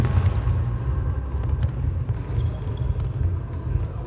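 Players' sports shoes squeaking and thudding on an indoor court floor, in a large echoing hall with a steady low rumble underneath. Sharp knocks come about the start and again near the end.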